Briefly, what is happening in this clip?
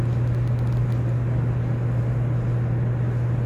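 Steady low hum with a noisy background rumble.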